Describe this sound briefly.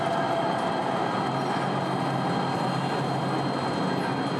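LA Metro light rail train running, a steady sound of wheels and motors with faint wheel squeal that glides slightly in pitch.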